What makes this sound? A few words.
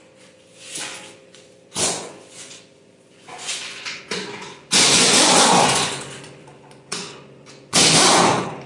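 hand tools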